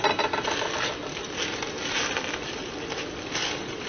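A utensil stirring shredded beef and broth in a plastic-lined slow cooker: soft, wet scraping and stirring. A metallic ring from a clank against the pot dies away at the start.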